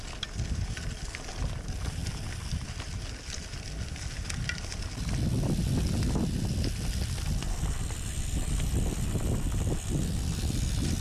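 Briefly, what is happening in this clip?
Heavy wind rumble on the microphone of a camera riding on a moving road bike, with tyre noise from the gravel tyres on a dirt track.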